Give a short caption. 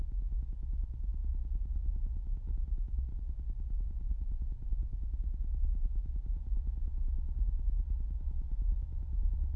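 Low, steady rumble of a moving car heard from inside its cabin, from the engine and road noise.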